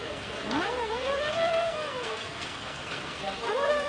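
A woman's drawn-out wordless voice, rising and falling in pitch: one long sound starting about a second in and another near the end. Behind it runs a steady hiss of rain and water.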